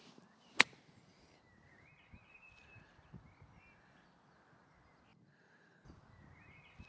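Golf club chipping a ball out of deep rough: a short swish through the long grass, then one sharp strike about half a second in.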